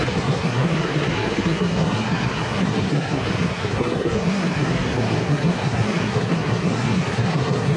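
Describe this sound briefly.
TRA PP Tze-Chiang (E1000-series push-pull) express train passing close by: a steady rumble of its coaches' wheels running on the rails.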